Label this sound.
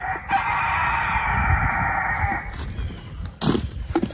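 rooster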